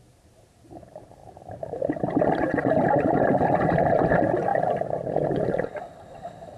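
Scuba diver's exhaled breath bubbling out of the regulator, heard underwater. It builds about half a second in, stays loud for about four seconds, and stops about five and a half seconds in.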